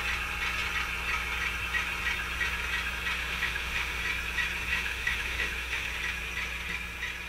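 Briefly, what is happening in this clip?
HO scale model train rolling past on the track.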